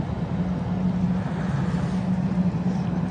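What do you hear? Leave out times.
A steady, low mechanical drone from a running engine that holds one even level throughout.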